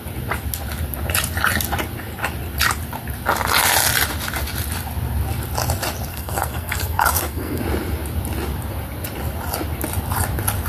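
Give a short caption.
Close-up biting and chewing of a toasted Reuben sandwich, the crisp toasted bread crunching in many small crackles.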